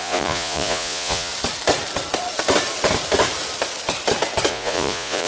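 Aerial fireworks display: a rapid, irregular run of bangs and crackles as shells burst and comets launch, several every second.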